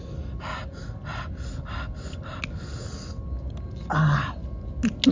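A person eating and breathing in short, sharp breaths, with a louder gasp about four seconds in and a couple of small mouth clicks just after.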